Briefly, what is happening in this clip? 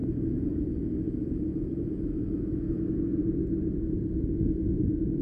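Street go-kart driving along, its small engine and the road noise making a steady low rumble.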